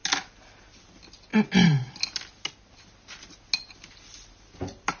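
Craft tools and supplies being handled and set down on a cutting mat: a run of small clicks and clatters from plastic and metal, with a louder scrape of falling pitch about one and a half seconds in.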